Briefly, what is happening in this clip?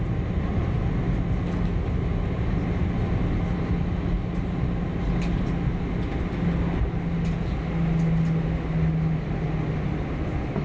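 Airliner cabin noise during the landing rollout: a loud, steady rumble from the engines and the wheels running on the runway.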